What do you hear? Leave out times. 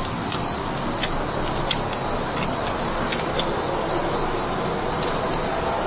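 Steady, high-pitched chorus of insects.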